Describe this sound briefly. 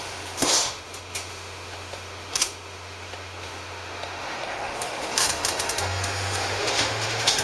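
The bus's GM Duramax 6.6 L diesel engine idling steadily, heard from inside the cabin, with a few sharp clicks and knocks.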